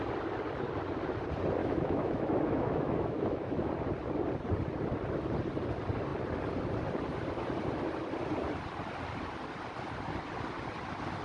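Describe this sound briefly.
A ship's churning stern wake rushing and hissing as foaming water boils up behind the hull, with wind buffeting the microphone in stretches.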